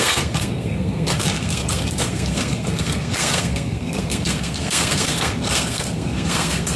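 Plastic package of cotton balls being pulled open and crinkled by hand, with a few sharp crackles, over a steady low hum.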